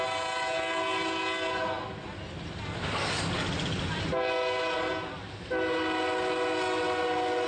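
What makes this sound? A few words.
train horn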